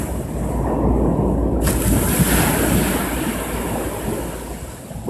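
Small sea waves breaking and washing up a sandy beach. The surf swells to its loudest about one and a half to two and a half seconds in, then eases off, with a low wind rumble on the microphone.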